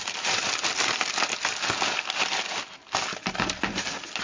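Plastic packaging crinkling and rustling as a cellophane gift bag is pushed into a padded bubble mailer, with a brief pause about three seconds in.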